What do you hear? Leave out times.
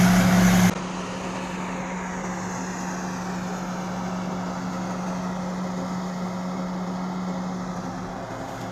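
Rice combine harvester's engine running steadily under load while it harvests, a loud, even drone.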